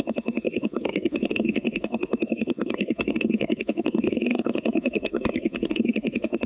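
Shoebill clattering its bill: a rapid, steady, machine-gun-like run of sharp claps, about nine a second.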